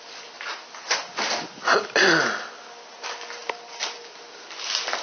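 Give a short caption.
Irregular footsteps and small knocks on a debris-strewn floor.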